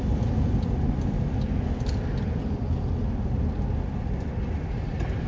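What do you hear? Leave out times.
Steady engine and road noise inside a moving vehicle's cabin, with a low drone and a faint steady hum.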